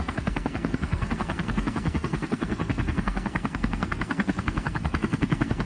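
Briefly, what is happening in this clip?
Robinson R44 Clipper II helicopter in cruising flight, heard from inside the cabin: a steady, loud drone of engine and rotor with a fast, even pulsing from the two-blade main rotor.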